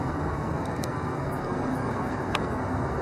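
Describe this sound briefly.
Steady outdoor background noise picked up by a camcorder microphone: an even low rumble.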